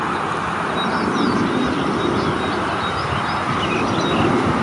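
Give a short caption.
Small birds chirping in short, high, scattered calls over a steady background hiss.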